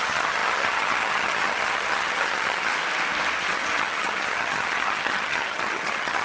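A large audience clapping in steady applause.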